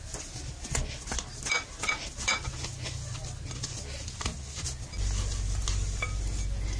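Hands kneading soft, sticky dough in a glass bowl, with faint squishing and handling noises. Three sharp, ringing clinks of the glass bowl come close together about two seconds in. A steady low hum starts about five seconds in.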